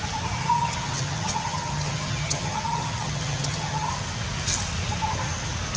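A bird calling over and over with short calls, about one a second, over a steady low rumble.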